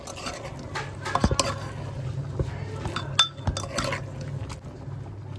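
Metal ladle stirring vegetables in a metal cooking pot, scraping and knocking against its sides and bottom in irregular clinks, over a steady low hum.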